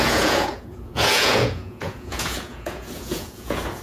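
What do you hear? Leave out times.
Handling of plastic miniatures and their packaging on a tabletop: several rustling swishes.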